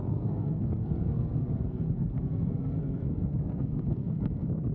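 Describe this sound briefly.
Motorcycle riding at speed: the engine runs under heavy wind rush on the microphone, and its note rises and falls faintly a few times.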